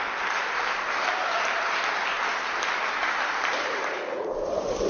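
Audience applauding with steady clapping. The applause cuts off abruptly about four seconds in, and a short sound falling in pitch follows near the end.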